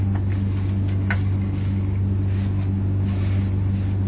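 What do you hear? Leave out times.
Steady low machine hum holding one pitch with a couple of higher overtones, with a few faint clicks and rustles over it.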